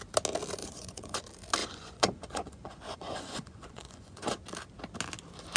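Scissors cutting through a printed paper sheet: a string of faint, irregular snips and paper rustles.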